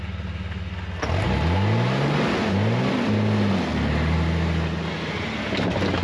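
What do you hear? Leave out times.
Jeep Wrangler TJ engine revving up and easing off again and again under load, as on a steep off-road climb.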